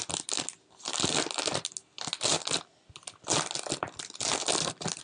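Clear plastic bag crinkling as it is handled and pulled open, in a series of irregular rustles with short pauses between them.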